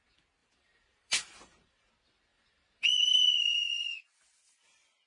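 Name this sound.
whistle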